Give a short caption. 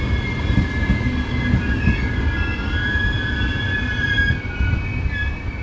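Locomotive-hauled passenger train passing: a falling pitch as the front goes by.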